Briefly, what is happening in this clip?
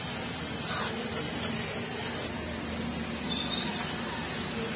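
Scattered metal clicks and knocks as a motorcycle crankshaft and a flat steel tool are handled on steel V-blocks.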